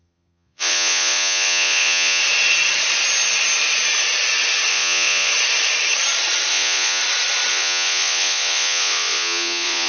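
Angle grinder starts about half a second in and grinds the end off a steel starter motor pinion gear: a loud, steady high whine with hiss. Near the end the motor's pitch falls as it spins down.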